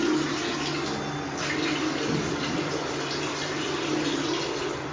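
A water tap running steadily into a sink in a small tiled bathroom.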